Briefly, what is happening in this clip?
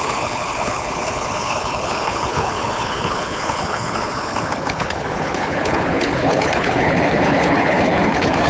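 7¼-inch gauge miniature steam locomotive running with a short freight train, wheels rolling and clicking on the rails; the sound swells and fades as the train moves along.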